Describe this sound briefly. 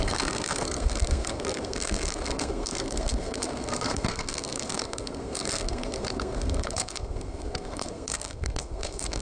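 A cardboard box of chewing gum being worked open by hand: irregular crinkling and tearing of its packaging, with scattered sharp crackles and a few louder snaps.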